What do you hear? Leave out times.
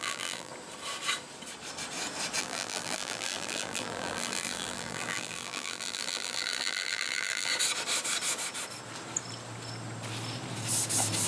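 Hand-sanding a nitrocellulose lacquer finish on a wooden clock case with 500-grit sandpaper and a gray abrasive pad: quick back-and-forth scrubbing strokes in runs, with short pauses. It is a scuff-sanding of the sprayed coats before touch-up work.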